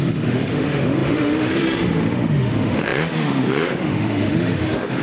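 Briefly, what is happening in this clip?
Several motocross bikes' engines revving up and down as they race around the dirt track, their pitches rising and falling over one another without a break.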